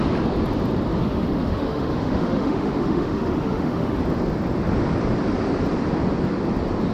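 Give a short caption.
Strong sea wind buffeting the microphone as a steady, unbroken rumble, with surf washing on the beach behind it.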